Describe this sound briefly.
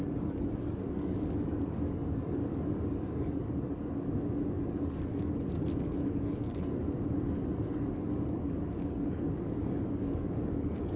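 Steady cabin noise inside an Airbus A320-232 in flight: the rush of air past the fuselage and the drone of its IAE V2500 engines, with a steady low hum.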